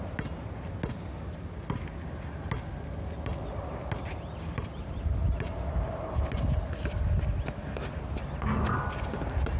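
A basketball being dribbled on a hard outdoor court: a string of sharp single bounces, unevenly spaced at roughly one a second.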